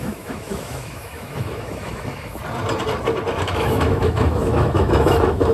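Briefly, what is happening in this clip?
Steam train in motion: hissing steam over the clanks and beats of the locomotive and its carriages on the rails.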